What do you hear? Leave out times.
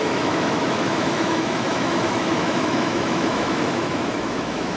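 Electric multiple-unit passenger trains running past on the line.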